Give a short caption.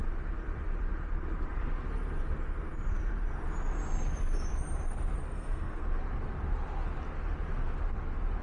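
Steady road noise inside a moving car: low rumble of tyres and engine.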